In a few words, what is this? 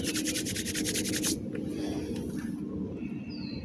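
bird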